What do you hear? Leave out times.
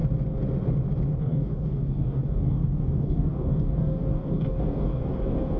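Steady low rumble of a car's engine at idle, heard from inside the cabin as the car creeps forward, with a thin steady hum running through it.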